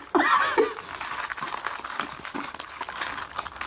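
Dry Honey Nut Cheerios being crunched and chewed as a girl and a beagle eat off plates, a steady run of small crackly clicks. A brief voice sound comes about half a second in.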